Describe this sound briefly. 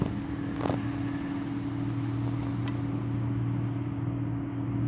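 A steady low mechanical hum with a few light clicks and knocks from the phone being handled and moved.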